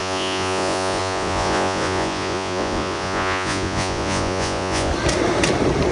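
Longboard wheels rolling on city pavement with a steady rumble. From about halfway in, sharp clacks come about three times a second.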